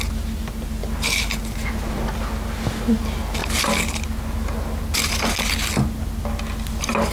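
Folded paper slips rustling and crinkling as a hand picks them out of a small bowl: a handful of short, separate rustles over a steady low hum.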